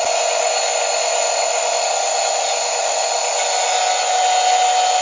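Milling machine end mill cutting into an aluminium motorcycle crankcase: a steady, high machining noise with a held tone from the cut, starting suddenly.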